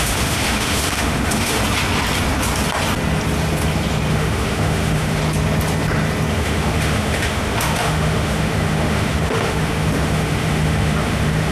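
Restaurant kitchen at work: a steady low hum of kitchen equipment, with scattered clicks and knocks of plastic takeout containers and utensils being handled. The sharpest knock is about two and a half seconds in.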